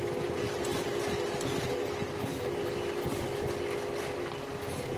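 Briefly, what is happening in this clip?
Drill press motor running steadily while its bit grinds through a truck brake lining, with a gritty scraping of the friction material as the holes are drilled.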